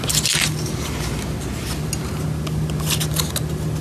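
Small scissors cutting printed paper: one short, sharp cut about half a second in, then a few lighter snips and clicks around three seconds in, over a faint low hum.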